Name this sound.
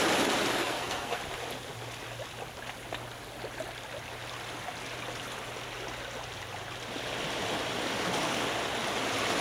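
ocean waves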